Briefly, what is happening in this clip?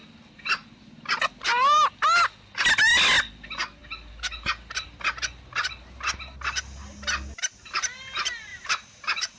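Green junglefowl calls played as a hunting lure: a fast run of short clucking calls throughout.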